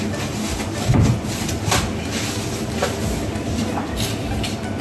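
A salmon being handled and cut with a kitchen knife on a cutting board: one heavy thump about a second in, then a few light knocks.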